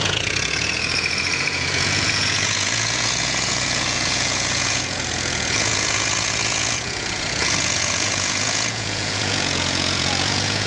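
Massey Ferguson 240 tractor's three-cylinder diesel engine running steadily under heavy load as it pulls on a chain hitched to another tractor, its rear wheels dug into the soil. The sound dips briefly a few times.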